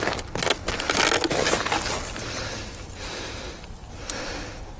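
Crunching and scraping of crusty snow and ice as a plastic ice-fishing tip-up is handled and slid off the hole, loudest in the first two seconds and then quieter.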